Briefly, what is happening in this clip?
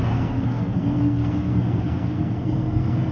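MAN D0834 four-cylinder inline diesel engine of a Volkswagen 17-230 OD Euro V bus running under way with a steady low drone.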